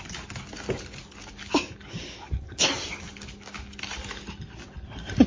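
A frightened small terrier scrambling about, its claws clicking and scuffling on the hard floor and couch. A louder thump comes near the end as it jumps onto the couch.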